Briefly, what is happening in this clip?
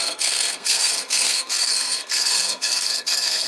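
A flat lathe chisel shearing shavings off a large spinning wooden spindle on a wood lathe: a continuous rough, hissing scrape with many brief breaks.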